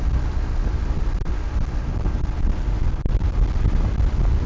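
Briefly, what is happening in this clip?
Wind buffeting the microphone of a camera carried on an open motor vehicle on the move, over a steady low engine drone. The wind swells into louder gusts several times.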